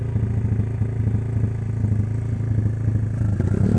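Motorcycle engine idling steadily, its revs starting to rise near the end.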